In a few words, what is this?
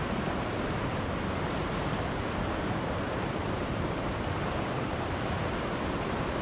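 river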